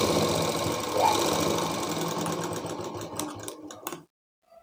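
Sewing machine stitching lace trim onto fabric, running steadily, then slowing and stopping about three seconds in, with a couple of faint clicks after.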